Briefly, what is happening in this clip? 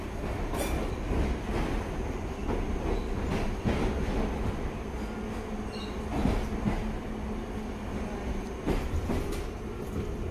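Piccadilly line 1973 Tube Stock train heard from inside the carriage while running: a steady rumble of wheels on rail with irregular clicks and knocks over the rail joints.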